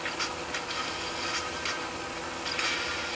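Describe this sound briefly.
Scattered light clicks of a laptop touchpad as pages are browsed, over a steady electrical hum.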